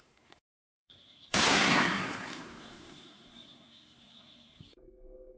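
A single 12-gauge shotgun blast fired with buckshot, about one and a half seconds in, its echo dying away over the next second or so.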